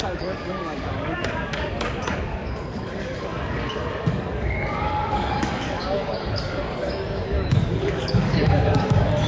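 Gymnasium hubbub of players' voices, with sharp slaps and knocks of volleyballs being hit and bounced on the courts around. A run of heavier low thuds comes in the last two seconds.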